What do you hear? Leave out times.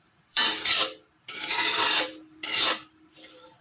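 Metal ladle scraping and stirring rice and water in an aluminium wok.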